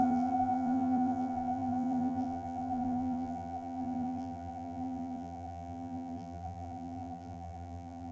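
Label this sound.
singing bowl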